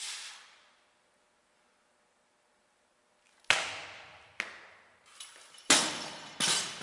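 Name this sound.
barbell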